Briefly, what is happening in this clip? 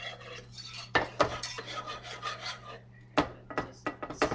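Wire whisk beating flour into oil for a roux in a stainless steel skillet, its wires rapidly clicking and scraping against the pan.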